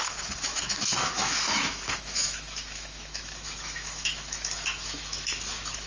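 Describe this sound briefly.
Coton de Tulear puppies scuffling and playing on a tiled floor: scattered clicks and scrapes with small puppy noises.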